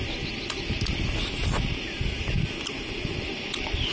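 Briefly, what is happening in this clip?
Someone eating with a fork from a metal tray.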